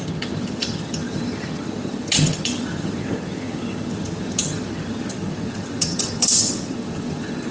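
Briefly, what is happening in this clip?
Crab shell cracking and snapping as it is broken open by hand for the meat: a few sharp cracks.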